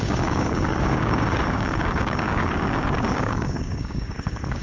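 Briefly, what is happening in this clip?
Wind rushing over the microphone mixed with the tyre rolling on an unpaved path, from a Gotway MSuper3 electric unicycle riding along.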